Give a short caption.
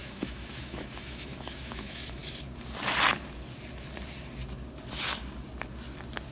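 Powdery slab of Comet and Ajax scouring powder mixed with gym chalk being crumbled and squeezed between fingers: a faint dry crackle and sifting, with a few louder short crunches as chunks break.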